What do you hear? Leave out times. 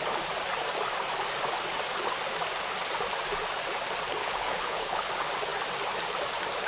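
Heavy rain pouring steadily onto wet brick paving: an even splashing hiss with individual drops ticking through it.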